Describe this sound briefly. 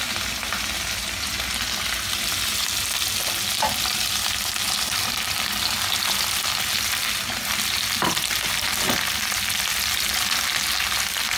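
Broccoli and cauliflower florets sizzling in hot oil in a wok while being stirred with a wooden spatula.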